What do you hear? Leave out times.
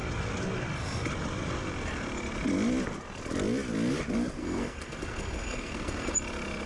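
Husqvarna TE 300i's two-stroke single-cylinder engine revving up and down again and again as the enduro bike is ridden along a dirt trail, heard close up from a camera mounted on the bike.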